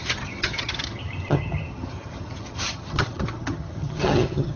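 Paper sheets being handled and set against the register stops on a hinged screen-printing press: light rustles and taps, with one dull knock about one and a half seconds in.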